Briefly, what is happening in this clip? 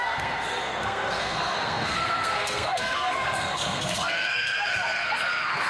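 Basketball game sound in a large echoing gym: many voices talking and calling out over each other, with basketballs bouncing on the hardwood.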